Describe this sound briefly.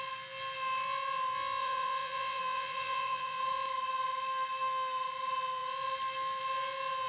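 Air-raid siren sounding one loud steady tone.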